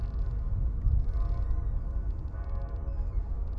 Galäparken, Stockholm, Ice & Bells
Ice sheets squeeking together with bells etc in background.
Stockholm, Sweden, 13 February, 11:22